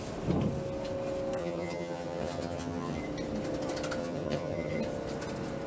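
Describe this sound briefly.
Arakawa Line streetcar running, heard from inside the driver's cab: a steady whine from its electric motor gear and the rumble of wheels on the rails.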